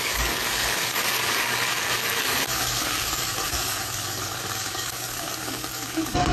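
Chicken pieces sizzling in hot oil and sauce in a nonstick frying pan, a steady frying hiss that eases off slowly. A brief clatter of knocks near the end, as they are handled with tongs.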